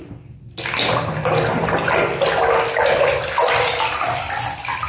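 Water splashing and sloshing in a basin of soapy water as a toy truck is scrubbed and swished by hand. The splashing starts suddenly about a second in and goes on in quick, choppy strokes.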